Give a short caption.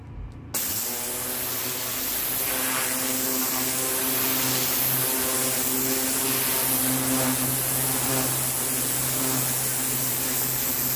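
Pressure-washer lance jetting water onto stone patio slabs: a steady hiss of the spray over a steady hum from the machine.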